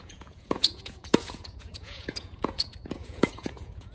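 Tennis rally on a hard court: sharp pops of rackets striking the ball and the ball bouncing, several times, the loudest about one and a half seconds in, with shuffling footsteps.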